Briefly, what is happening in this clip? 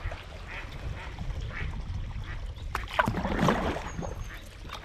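Ducks quacking again and again in short, irregular calls, over a steady low rumble of wind on the microphone.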